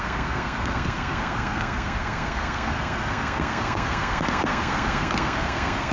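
Steady hiss of distant traffic on wet roads, with a few sharp raindrop taps close to the microphone about three and a half to four and a half seconds in.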